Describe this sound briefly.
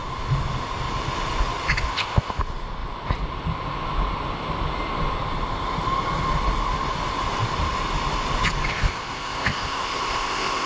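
Rushing water of a cave stream: a steady, unbroken roar of flowing water.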